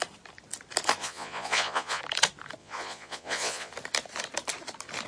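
A 1988 Fleer baseball card wax pack being torn open and crinkled by hand. A run of irregular papery crackles and rips.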